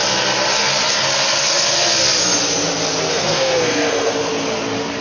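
Mustang drag car's engine running loud with a high whine. The whine and engine tone fall in pitch about three seconds in, then hold steady as the sound eases off.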